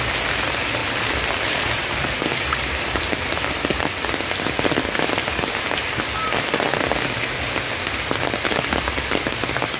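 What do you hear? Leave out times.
Steady rain, with many close, sharp raindrop hits scattered through it.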